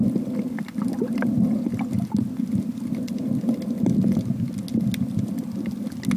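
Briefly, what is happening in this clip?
Water heard through a submerged camera: a muffled low rumble with scattered sharp clicks and crackles, and a few louder knocks.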